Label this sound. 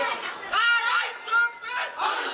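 crowd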